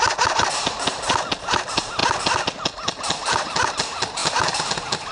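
Running footsteps on a wet paved path, about four quick steps a second, with the player's gear and rifle replica rattling.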